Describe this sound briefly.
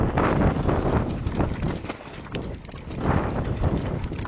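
Mountain bike rolling fast down a rocky gravel trail: tyres crunching and clattering over loose stones, with the bike rattling over the rough ground and the noise swelling and easing as the terrain changes.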